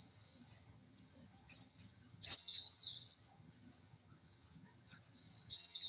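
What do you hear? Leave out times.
Female white-eye (pleci) calling.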